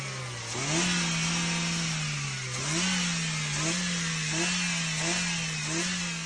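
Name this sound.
car engine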